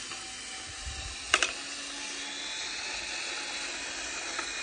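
Small electric drive motor and gears of a radio-controlled model tractor running steadily as it tows a trailer over sand, with a sharp click about one and a half seconds in.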